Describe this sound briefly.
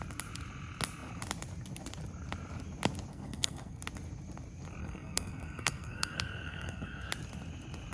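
Evening chorus of frogs calling.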